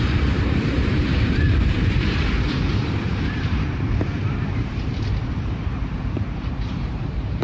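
Wind buffeting the microphone, a steady low rumbling noise, with faint distant voices now and then.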